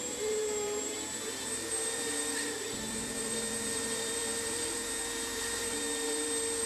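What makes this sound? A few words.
rotary tool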